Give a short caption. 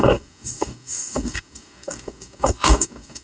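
Scattered small plastic clicks and taps from hands handling an action camera in its plastic waterproof housing on a flexible tripod.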